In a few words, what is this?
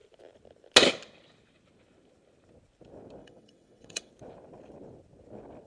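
shotgun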